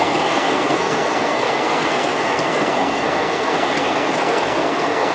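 Coaches of an express passenger train running through a station at speed close by: a steady loud rush of wheels on rail with clickety-clack from the bogies, with a faint thin whine over it, easing slightly near the end as the last coaches pass.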